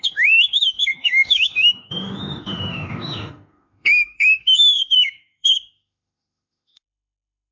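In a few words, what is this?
magpie-robin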